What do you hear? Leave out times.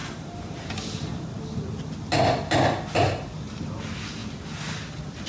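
Light handling of plates and dishes on a wooden dining table: a few scattered clicks and knocks over a low steady hum.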